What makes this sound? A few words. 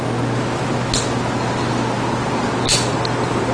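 cable reel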